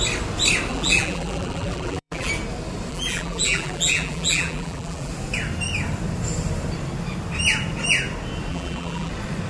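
Common myna calling: short, falling notes given in quick bursts of two to four, with pauses of a second or two between bursts.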